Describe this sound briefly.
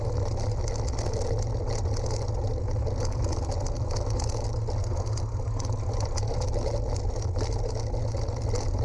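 Steady wind buffeting on a vehicle-mounted action camera's microphone, with tyres crunching and rattling over a gravel forest road.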